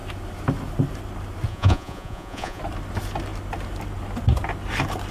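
Scattered light clicks and knocks, with two louder thumps about one and a half seconds in and near the end, over a steady low hum.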